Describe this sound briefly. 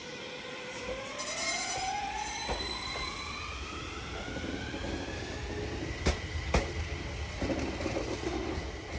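Enshu Railway electric train accelerating.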